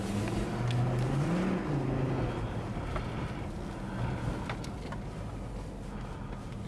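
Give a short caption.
2008 Hummer H3's 3.7-liter inline-five engine accelerating, heard inside the cabin over steady road and tyre noise.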